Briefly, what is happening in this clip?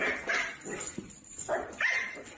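A dog barking and yipping.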